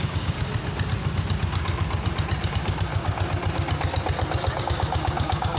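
Single-cylinder diesel engine of a small tractor-truck running past, with a steady thudding beat of about eight to nine pulses a second. It grows louder from about two seconds in and eases off near the end.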